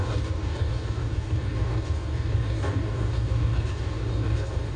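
A 1969 Chevrolet pickup's engine idling steadily with a low, even rumble, moments after being started.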